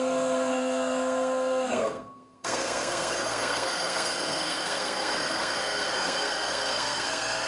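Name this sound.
electric motor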